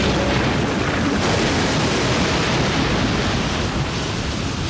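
A storm outdoors: a steady, dense rushing noise of wind and rain.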